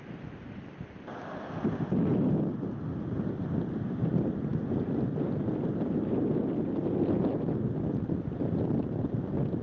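Wind buffeting the microphone, a dense rumbling noise that grows louder about two seconds in and stays loud.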